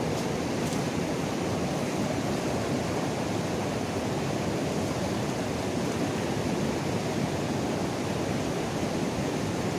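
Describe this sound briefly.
Shallow rocky river rushing over stones and boulders: a steady, unbroken rush of white water.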